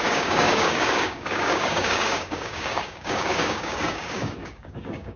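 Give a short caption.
Rustling and crinkling of artificial Christmas-tree florals and paper being handled, in irregular bursts with short breaks.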